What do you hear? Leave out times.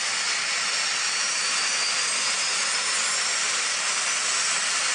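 Steady high turbine whine and hiss from the UH-60JA Black Hawk helicopter on the ground, its rotor not yet turning.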